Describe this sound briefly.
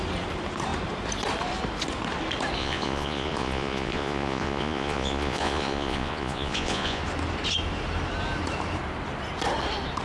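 Tennis rally on a hard court.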